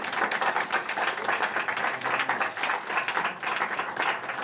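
A roomful of people applauding: many hands clapping together.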